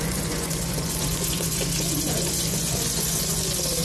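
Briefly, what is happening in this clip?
Beignet dough frying in a pan of hot oil.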